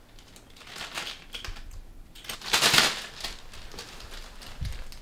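Clear plastic evidence bag crinkling and rustling as it is handled, with a louder rustle about two and a half seconds in and a soft thump near the end.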